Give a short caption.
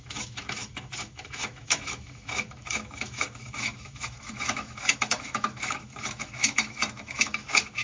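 Screws being backed out of a gas furnace's inducer motor mount.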